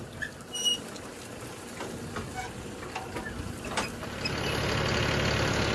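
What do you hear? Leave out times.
John Deere tractor engine running steadily while pulling a water-wheel transplanter through rolled rye, with scattered clicks and short high chirps.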